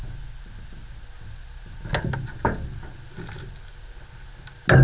Pakruojis, Lithuania, flag stick
Pakruojis manor. a flag stick in the wind. recorded with contact microphones